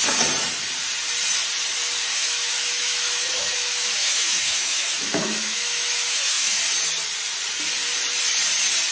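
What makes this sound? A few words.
dish scrubbing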